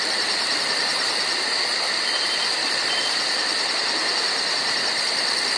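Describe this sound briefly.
Cicada singing: a continuous high-pitched buzz made of a very fast, even pulsing, steady in pitch and loudness.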